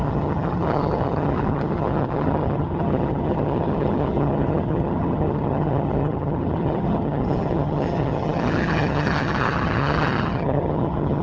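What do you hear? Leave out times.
Wind rushing over the microphone of a downhill longboarder's camera, mixed with the longboard's wheels rolling on asphalt.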